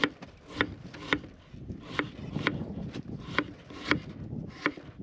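Chef's knife chopping through a potato onto a wooden cutting board, a sharp knock about twice a second.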